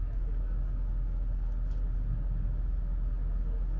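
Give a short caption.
Steady low rumble of a moving passenger train heard from inside the coach: wheels running on the rails, with a few faint ticks.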